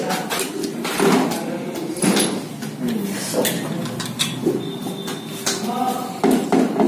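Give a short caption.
Irregular metal clinks and knocks of manual gearbox parts being handled: the gear-shift selector housing being fitted onto the gearbox case, with loose steel bolts handled alongside.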